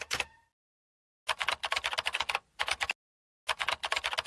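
Computer keyboard typing, rapid key clicks in several short runs separated by brief silent pauses.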